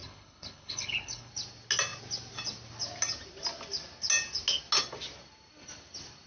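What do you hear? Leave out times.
A spoon clinking and scraping against plates as food is served and eaten, with rustling handling noise.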